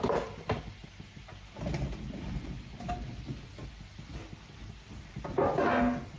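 Metal kitchenware clattering as apple slices are tipped from a metal dish into a pan of caramel syrup: a few sharp knocks at the start, softer ones in the middle, and a louder clatter near the end.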